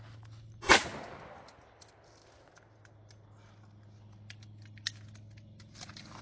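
A single .357 Magnum revolver shot about half a second in, sharp and loud, dying away over about a second. A few faint clicks follow later.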